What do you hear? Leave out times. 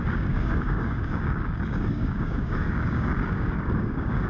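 Enduro dirt bike engine running while riding, mixed with wind buffeting on the onboard microphone.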